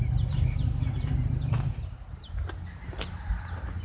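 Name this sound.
bird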